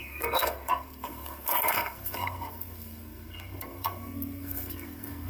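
Wire rabbit cage clicking and rattling as baby rabbits shuffle about on its wire floor: scattered sharp clicks, the loudest about half a second in and a short cluster about one and a half seconds in.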